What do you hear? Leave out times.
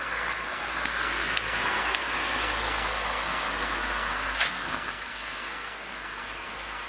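A car passing on the road.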